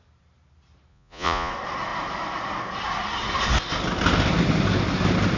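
The 1960 Lincoln Premiere's 430 cubic-inch big-block V8 starts about one and a half seconds in after 35 years of sitting, then keeps running loudly and gets louder a couple of seconds later. The exhaust pipes have many holes in them.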